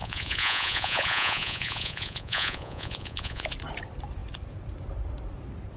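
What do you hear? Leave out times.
A mesh net full of freshwater snails being dunked and swished in shallow water.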